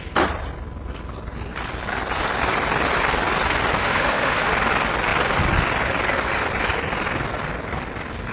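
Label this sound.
applause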